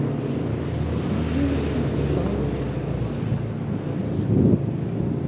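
Steady engine hum of street traffic, with two dull thumps near the end.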